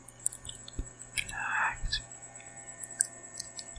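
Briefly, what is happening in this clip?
Close-up ASMR mouth sounds and breathy, unintelligible whispering with the lips right at a microphone.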